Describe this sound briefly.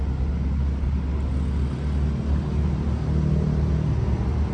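Low, steady rumble of road traffic.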